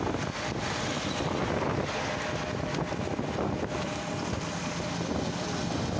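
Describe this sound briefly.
Steady engine and road noise heard from inside a moving vehicle, with wind buffeting the microphone.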